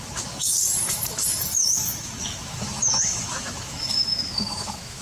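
Several short, very high-pitched squeaks and chirps, some dipping and rising in pitch, over a low background rumble.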